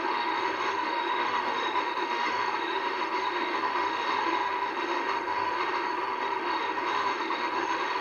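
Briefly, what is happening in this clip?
Alarm clock bell ringing on and on without a break.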